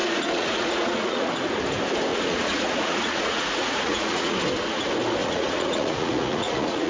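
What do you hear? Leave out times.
Miniature railway train running along the track, an even clatter of wheels on rails.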